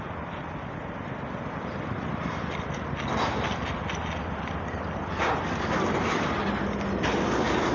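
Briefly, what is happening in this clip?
Metro train running.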